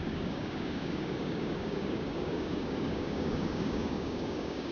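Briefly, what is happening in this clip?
Surf washing up the beach, a steady rush with no break, with wind rumbling on the microphone.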